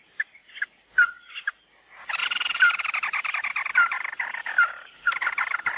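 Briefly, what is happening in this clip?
Tikusan mata merah crake calls, male and female, as used to lure the bird.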